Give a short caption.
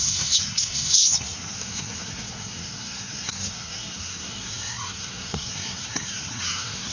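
Baby macaques screaming in shrill, high-pitched squeals.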